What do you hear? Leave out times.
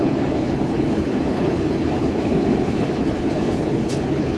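Stockholm Metro C14 subway car heard from inside as the train pulls out of the station and runs into the tunnel.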